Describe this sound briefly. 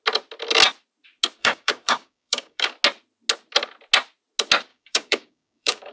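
Small magnetic balls clicking as they snap onto one another, in an irregular run of sharp clicks. Several stretches of rattling come as clusters of balls roll and shift together.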